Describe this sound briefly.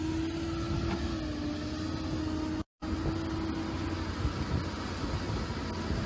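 An engine running steadily under a dense outdoor noise, with a low hum that wavers slightly in pitch.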